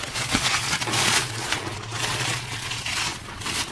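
A clear plastic bag crinkling and rustling as it is handled, an irregular rush of crackles.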